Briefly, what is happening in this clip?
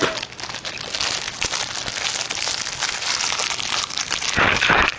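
Plastic Twinkie wrapper crinkling as it is handled and pulled open.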